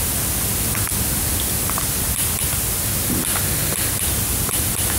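Buttons on a handheld graphing calculator being pressed: about ten light, sharp clicks at uneven spacing, starting about a second in.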